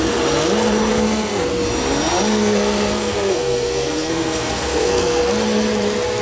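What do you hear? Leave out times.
Bissell Helix upright vacuum cleaner running with a steady motor whine, pushed back and forth over carpet.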